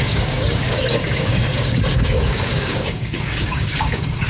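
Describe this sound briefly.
A steady rushing noise, like running water.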